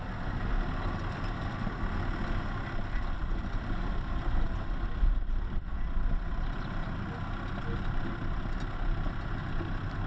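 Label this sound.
tractor engine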